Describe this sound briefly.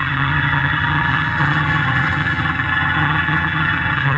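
Model airplane's motor and propeller running in flight with a steady whine.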